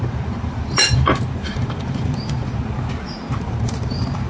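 A metal spoon clinks twice against a ceramic dish about a second in, while a tortilla wrap is being filled with chicken; then quiet handling over a low steady hum, with a few faint short high chirps.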